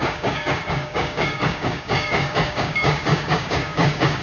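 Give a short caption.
Steam-hauled passenger train rolling across a wooden trestle.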